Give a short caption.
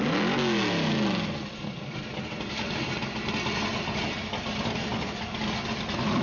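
Factory Five Cobra replica's small-block Ford V8, just started, idling and revved.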